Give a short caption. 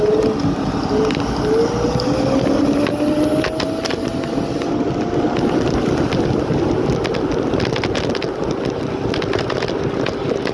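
Electric scooter ride: a steady motor whine with frequent rattles and knocks from riding over the pavement.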